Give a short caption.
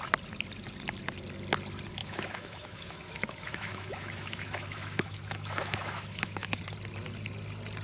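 Muddy floodwater running and splashing through a cut in an earth bank into a narrow field channel, with scattered small splashes.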